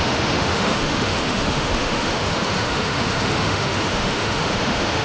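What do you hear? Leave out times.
John Deere X9 1100 combine harvester working in corn.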